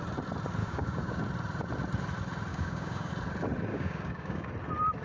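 Engine of a small road vehicle running steadily as it travels along a road, with a thin wavering high tone over it and a few short high chirps near the end.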